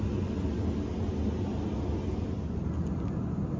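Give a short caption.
Steady cabin noise of a jet airliner in flight: a loud low rumble of engines and airflow.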